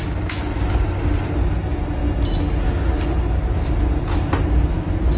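Steady low machinery hum of an offshore vessel under way. A few sharp clicks and two short high beeps come from the bridge console as its controls are pressed to engage the autopilot.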